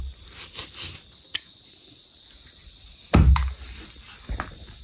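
A large knife chopping raw chicken on a wooden chopping block. There are several separate chops, the heaviest about three and a half seconds in.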